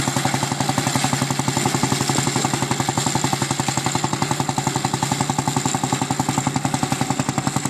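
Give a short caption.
1952 Field Marshall Series 3A tractor's single-cylinder two-stroke diesel engine running under load, pulling a ground-drive reaper binder, with a rapid, even exhaust beat.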